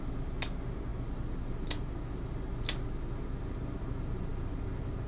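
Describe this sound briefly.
Dog toenails being cut with scissor-style nail clippers.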